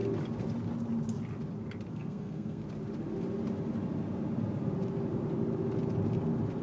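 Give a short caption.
Car engine and road noise heard from inside the moving car's cabin: a steady hum whose engine note rises and eases a few times.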